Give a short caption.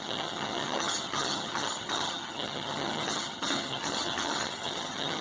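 Container freight train's wagons rolling past at close range: a steady rumble and rush of steel wheels on the rails.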